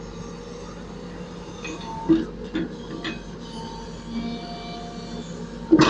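Case 770 backhoe loader's engine running steadily while its backhoe bucket works among loose stones, with a few knocks and clatters of stone, the loudest cluster near the end.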